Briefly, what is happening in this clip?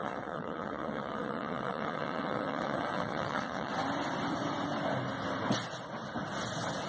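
Heavy truck engine running.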